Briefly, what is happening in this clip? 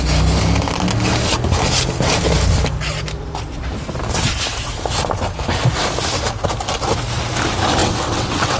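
Polyester fabric cover rustling and crinkling as it is handled and smoothed down, with faint rasps and small clicks as its hook-and-loop strips are pressed and lined up.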